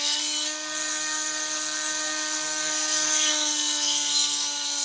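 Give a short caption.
Table saw on a combination woodworking machine running with a steady hum and cutting into a round log, the high hiss of the cut coming and going in four stretches as the log is fed, the hum dipping slightly under load.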